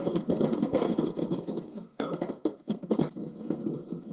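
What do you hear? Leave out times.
Brass pestle grinding mastic, mahlepi and sugar in a brass mortar.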